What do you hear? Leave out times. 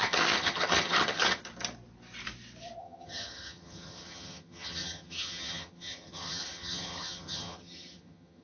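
Scattered clicks and taps as a marker is set down on a wooden desk and a cardboard box is handled.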